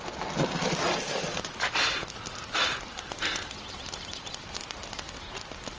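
A lidded steel baking tray slides and scrapes across the floor of a wood-fired brick oven, in a few scraping pushes between about a half and three and a half seconds in. The burning wood crackles faintly behind it.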